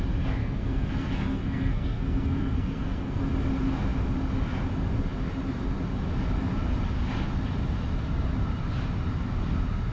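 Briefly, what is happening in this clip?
Long container freight train rolling past on the adjacent track: a steady rumble of wagons.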